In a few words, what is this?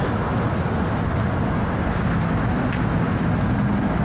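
ambient noise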